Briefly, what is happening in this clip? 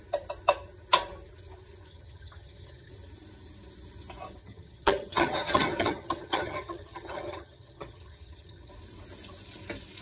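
Butter sizzling as it melts and browns in a hot pan for a sauce.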